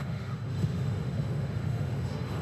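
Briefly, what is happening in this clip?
Broadcast ambience of a soccer match in a near-empty stadium: a steady low rumble with faint distant shouts from players on the pitch.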